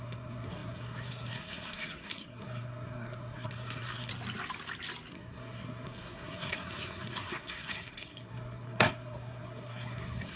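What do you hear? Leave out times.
Nictemaw portable top-load washing machine in its wash cycle.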